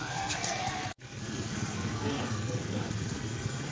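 Outdoor ambience of people talking in the background over a steady low rumble, such as traffic. The sound breaks off abruptly about a second in at an edit, then resumes.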